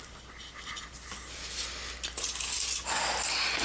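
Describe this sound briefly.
Sticky marshmallow-coated rice cereal being scraped out of a metal pot into a cast-iron skillet.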